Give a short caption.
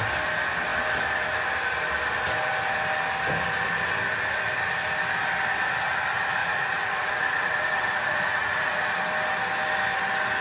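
Model railway locomotive running along the track with its coaches: a steady whirr from the small electric motor and running gear.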